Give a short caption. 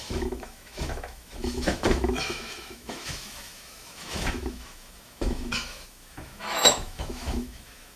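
A heavy wooden slab with a cast-iron vise bolted underneath is turned over and set down on a workbench: a series of wooden knocks and bumps.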